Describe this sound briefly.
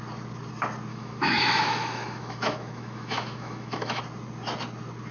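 Hands fitting parts of the drive-pulley mount under the frame of a Cub Cadet XT1 riding mower: scattered faint clicks and taps of metal parts.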